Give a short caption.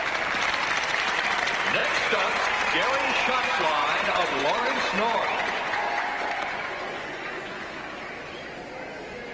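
A crowd of spectators cheering, shouting and applauding.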